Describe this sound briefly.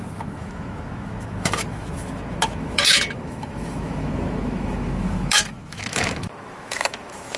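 Aluminium mess tin clinking and rattling as it is handled: a series of sharp metal clicks and a few short rattles.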